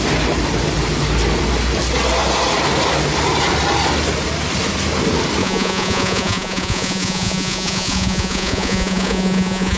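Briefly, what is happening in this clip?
Pressure washer spraying a high-pressure water jet against the underside of a car, a steady hiss of spray over the steady low hum of the washer's pump motor.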